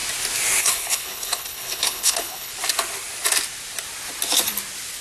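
Irregular light clicks and ticks as a bundle of disconnected hookup wires is pulled out of a tube amplifier's chassis, the wires catching and knocking against parts.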